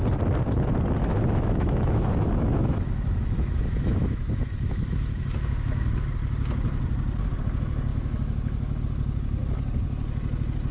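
Yamaha Tracer 7's parallel-twin engine running on the move, under heavy wind rush on the microphone. The wind rush eases about three seconds in, leaving the engine's steady low note.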